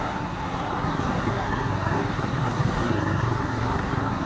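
Bajaj Avenger 220's single-cylinder engine running steadily at low speed, with road and wind noise around it.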